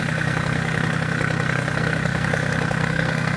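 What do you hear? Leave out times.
John Deere 770 compact tractor's three-cylinder diesel engine running steadily with the transmission in high range.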